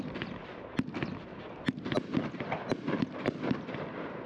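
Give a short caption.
Consumer firework cake firing a long continuous barrage.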